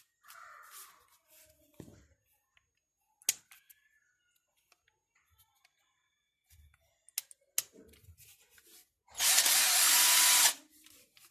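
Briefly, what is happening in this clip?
12V cordless drill being handled, with scattered sharp clicks and knocks.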